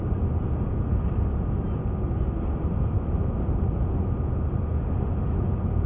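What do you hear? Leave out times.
Steady drone inside a truck cab at highway speed: engine and tyre noise with wind on the body, heard through the windshield-mounted dashcam.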